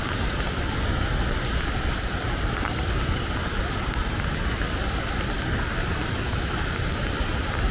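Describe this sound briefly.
Steady rain falling on dense leaves and stone, a continuous hiss with scattered individual drops ticking.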